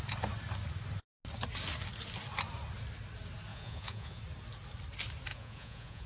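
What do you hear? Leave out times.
Macaques picking at and eating a split jackfruit: scattered small clicks and rustles over a steady low rumble.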